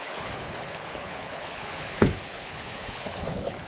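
Steady outdoor noise of breeze and gentle surf on a beach, with one brief thump about two seconds in.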